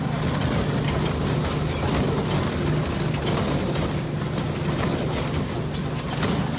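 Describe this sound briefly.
A ride-on miniature backyard train's engine running steadily as the train rolls along the track.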